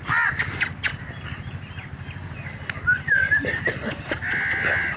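Animal calls: a short call near the start, a rising call about three seconds in, and a longer drawn-out call near the end.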